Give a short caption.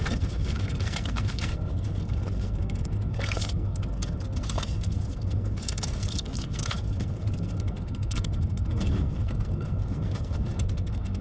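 Steady low background hum with scattered light clicks, taps and short scrapes as foam craft pieces are handled and pressed on with a hot glue gun.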